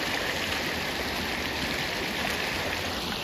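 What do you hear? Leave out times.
Shallow creek water rushing steadily over riffles and white water.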